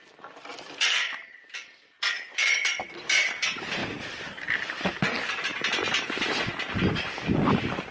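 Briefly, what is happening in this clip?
Irregular rustling, scraping and knocking of a winter jacket's fabric and zipper against the camera microphone as the camera is carried on foot.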